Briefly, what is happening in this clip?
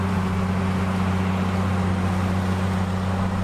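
Heavy diesel engine of earthmoving equipment running steadily, with a deep, even drone.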